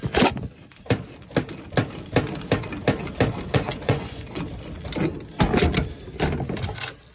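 A wrench on a corroded threaded steel pipe nipple, clicking about two to three times a second as it is swung back and forth to work the nipple loose.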